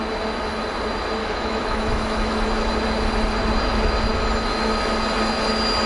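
2TE116 twin-section diesel locomotive hauling a freight train up a grade, its diesel engines working under load. A deep steady rumble carries a steady high whine, growing louder from about two seconds in as the locomotive draws near.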